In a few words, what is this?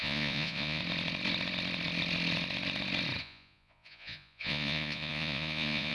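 brush cutter engine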